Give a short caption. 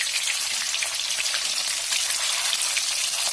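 Soya chaap sticks shallow-frying in hot mustard oil in a kadhai: a dense, steady sizzle full of small crackles and pops.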